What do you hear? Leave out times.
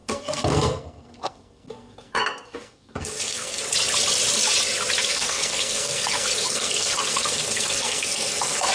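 Plastic vacuum pack crinkling and rustling in short bursts as it is cut open and emptied.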